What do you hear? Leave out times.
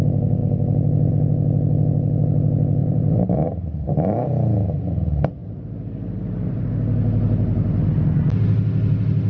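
Turbocharged Subaru WRX flat-four engine running through a catless, straight-through Tomei titanium exhaust while driving.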